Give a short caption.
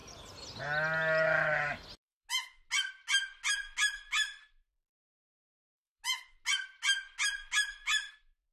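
A series of animal calls.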